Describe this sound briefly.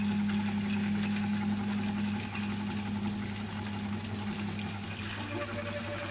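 Piano, double bass and drums trio improvising live in a droning, repetitive texture.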